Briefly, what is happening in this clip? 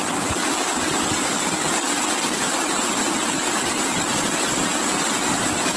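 Steady rushing noise of heavy rain and runoff water flowing over flooded ground, with a thin, steady high-pitched tone above it.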